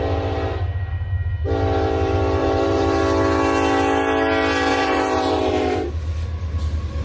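Locomotive air horn sounding a short blast and then a long blast of about four seconds, over a steady low rumble.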